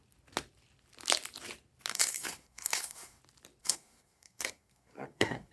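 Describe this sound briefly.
Hands squeezing, folding and pulling a large mass of glossy gold slime mixed with white fluffy slime, giving irregular sharp pops, clicks and crackles.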